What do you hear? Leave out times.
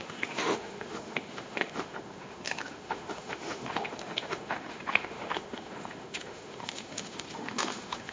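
Bites and chewing of sauce-coated Korean yangnyeom fried chicken: irregular crisp crunches of the fried coating.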